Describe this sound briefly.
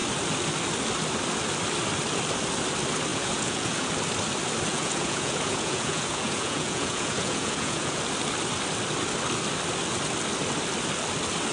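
Small hill stream tumbling over rocks in a little waterfall.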